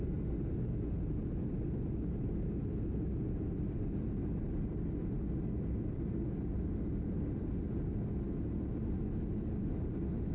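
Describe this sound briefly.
Jet airliner's engines and airframe heard from inside the passenger cabin during takeoff: a loud, steady, deep noise that does not change.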